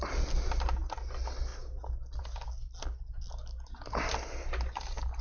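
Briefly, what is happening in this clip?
Laptop LCD panel being pried away from strong double-sided adhesive tape with a pry tool.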